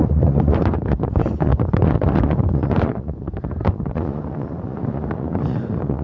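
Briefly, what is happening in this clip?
Wind buffeting the microphone of a camera riding on a slingshot ride's capsule high in the air.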